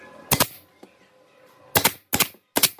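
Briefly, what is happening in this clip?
Sharp knocks and clatters of hard objects, irregularly spaced.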